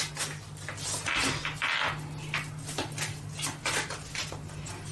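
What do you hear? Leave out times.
Tarot cards handled by hand: shuffled and drawn from the deck.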